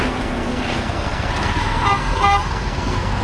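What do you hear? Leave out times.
Street traffic noise with a steady low engine rumble.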